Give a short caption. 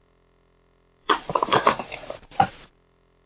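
Plastic Duplo blocks and track pieces clicking and snapping into place, in short separate clicks.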